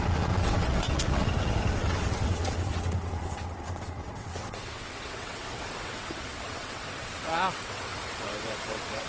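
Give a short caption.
Side-by-side UTV engine running steadily as it drives, heard from inside the cab, with two brief dropouts.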